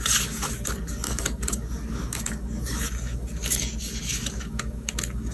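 Paper sticker-book pages rustling as they are turned, with scattered light clicks and taps of handling.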